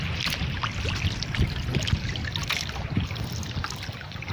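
Water sloshing and lapping against a small fishing boat's hull, with a few sharp clicks and knocks from handling on board.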